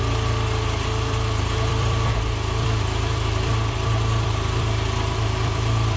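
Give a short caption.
Cold start of a 2015 Porsche 911 Carrera 4S (991.1) 3.8-litre naturally aspirated flat-six: after a few quiet clicks.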